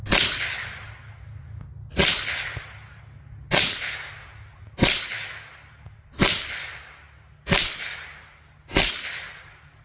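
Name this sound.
rifle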